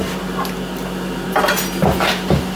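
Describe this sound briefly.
A chef's knife and a large bolete mushroom knocking against a ceramic plate.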